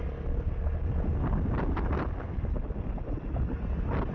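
Wind buffeting the microphone on a moving motorcycle, over the low rumble of its engine and tyres, growing louder about half a second in.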